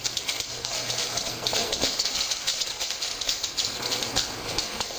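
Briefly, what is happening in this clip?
A Pembroke Welsh corgi's claws clicking and pattering on a hardwood floor as it scrambles about.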